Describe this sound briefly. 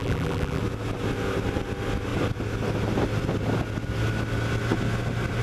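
Hyosung GT125R's 125cc V-twin engine running under way at a steady cruise, its pitch drifting gently with the throttle. It is heard from a helmet-mounted camera, under a constant rush of wind and road noise.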